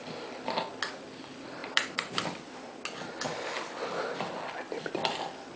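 A baby being spoon-fed: a scattering of light, sharp clicks from the spoon and the baby's mouth, with some soft smacking and snuffling in between.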